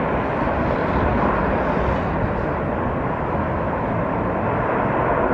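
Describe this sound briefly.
F-35A's single Pratt & Whitney F135 afterburning turbofan at takeoff power.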